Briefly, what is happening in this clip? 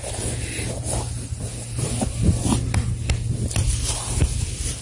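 Handling noise.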